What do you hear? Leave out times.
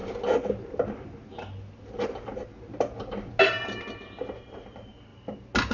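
Stainless steel mixing bowls being handled.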